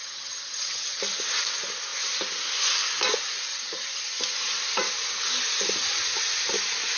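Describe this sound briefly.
Chicken pieces sizzling as they fry in an aluminium pot.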